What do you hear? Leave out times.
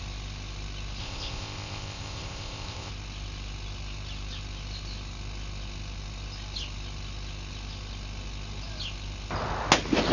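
Air pump running with a steady low hum as it pressurises a plastic soda bottle.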